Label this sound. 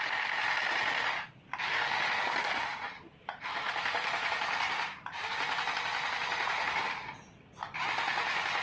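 toy bulldozer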